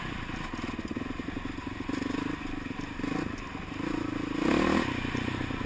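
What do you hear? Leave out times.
Honda CRF450R dirt bike's single-cylinder four-stroke engine running on a trail ride, revs rising and falling as the throttle is worked, with clatter from the bike over the rough ground.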